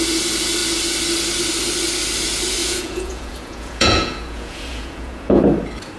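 Kitchen faucet running into a glass vase, filling it with water for about three seconds, then shut off. Three sharp knocks of glass on a hard surface follow, each ringing briefly.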